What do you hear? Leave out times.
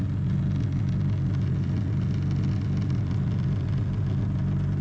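Jet ski engine running at low speed.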